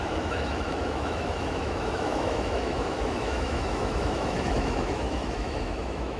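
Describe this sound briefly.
Amtrak Pacific Surfliner passenger train approaching and passing at speed.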